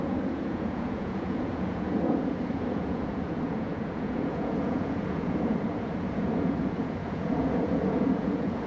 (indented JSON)
{
  "title": "前洲子, 淡水區, New Taipei City - At the beach",
  "date": "2016-04-15 09:42:00",
  "description": "At the beach, Aircraft flying through, Sound of the waves\nZoom H2n MS+XY + H6 XY",
  "latitude": "25.22",
  "longitude": "121.44",
  "altitude": "3",
  "timezone": "Asia/Taipei"
}